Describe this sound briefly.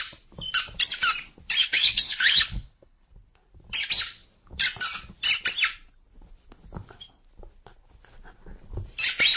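A squeaky dog toy squeaking over and over as a fox terrier chews it.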